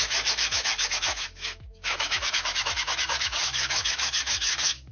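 Hand-held sheet of 80-grit sandpaper rasping over the rough edge of a pine board in quick back-and-forth strokes, about eight a second, to smooth out its irregular spots. The strokes pause briefly about two seconds in and stop shortly before the end.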